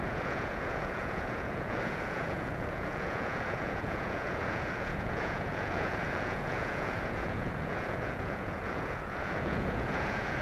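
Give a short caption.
Air rushing over the onboard camera of a radio-controlled glider in flight.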